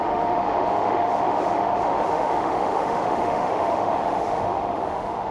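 MRT train running at speed between stations, heard from inside the carriage as a steady loud rumble of wheels on rail that swells a little in the middle and eases slightly near the end.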